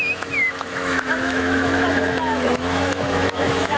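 Motorcycle engines running at held revs during stunt wheelies, over crowd noise.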